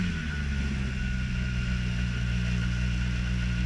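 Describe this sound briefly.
Snowmobile engine revving up and down in repeated swells.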